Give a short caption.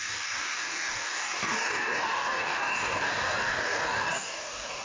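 Pressure-washer foam lance spraying shampoo foam onto a car's body: a steady hissing spray. It is loudest.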